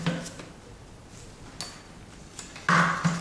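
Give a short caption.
Metallic clinks and knocks of a cordless drill and its bit working the head bolts on a compressor pump's finned cylinder head as the head is tightened down. The knocks come singly.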